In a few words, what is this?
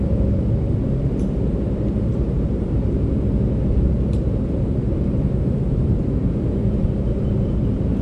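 rumble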